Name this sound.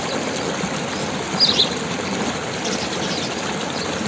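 bird call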